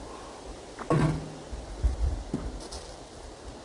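Metal clank of a small steel camp wood stove's door about a second in, with a short ring after it and a fainter click later, as pine cones are fed in as fuel.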